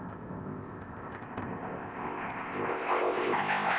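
De Havilland Venom jet fighter flying a display pass, the rushing noise of its single Ghost turbojet swelling steadily louder from about two seconds in as it comes closer.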